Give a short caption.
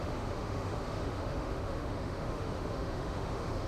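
Cessna 208 Caravan's PT6A turboprop engine and propeller heard from inside the cockpit, running steadily with a low drone and wind noise on final approach to landing.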